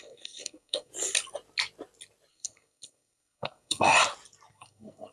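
Close-miked eating with the hands: soft chewing and lip smacks, then a loud mouth noise lasting about half a second, about three and a half seconds in, as a handful of rice goes into the mouth.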